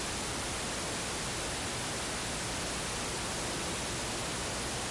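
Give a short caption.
Loud, steady static hiss with no change through the whole stretch, covering any sound from the game.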